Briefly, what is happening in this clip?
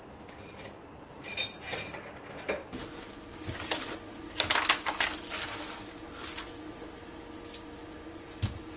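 Home cooking sounds: metal pots and pans clattering and knocking as they are handled.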